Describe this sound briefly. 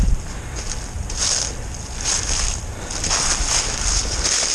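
Footsteps crunching through dry fallen leaves in irregular steps.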